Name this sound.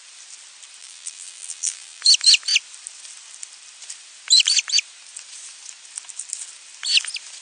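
osprey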